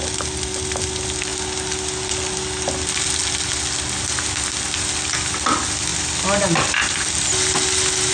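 Diced green capsicum and tomato sizzling in oil in a nonstick frying pan, with many small pops and crackles, while a slotted spatula stirs them.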